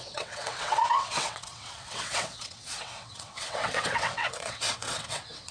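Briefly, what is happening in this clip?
Scissors snipping and cutting around a circle in a sheet of EVA foam, with the foam sheet rustling and bending as it is handled.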